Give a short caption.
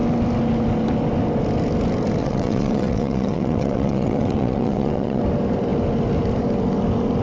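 Several motorcycle engines running together at a steady cruise, their pitches mostly holding level with small rises and falls.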